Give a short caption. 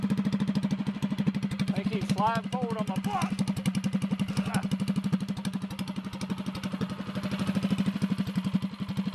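Small single-cylinder clone engine running through its newly built exhaust pipe, holding a steady note.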